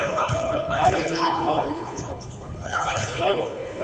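Several voices shouting and calling out in a large indoor football hall, with a few short thuds of a football being kicked on artificial turf.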